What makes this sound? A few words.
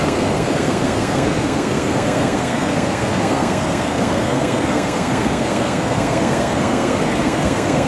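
river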